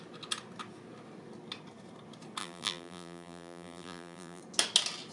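Sparse small metallic clicks and ticks of a Phillips screwdriver turning screws out of a laptop SSD caddy's metal bracket, with a louder clatter of clicks about four and a half seconds in.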